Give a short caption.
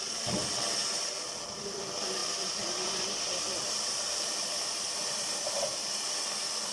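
Water poured from a kettle into a hot, oil-free pot on a gas stove, setting off a sudden loud hiss of steam that carries on steadily as the water seethes in the pot.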